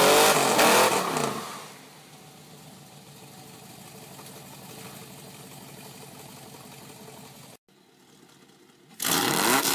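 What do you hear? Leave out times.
A 2011 Camaro SS's L99 6.2-litre V8 with long-tube headers accelerating hard, loud, in three pulls with quieter running between them.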